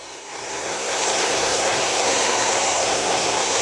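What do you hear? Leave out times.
Steady rushing hiss of water flowing from a smooth-bore fire hose nozzle with its tip removed, aimed out a window to pull smoke out of the room.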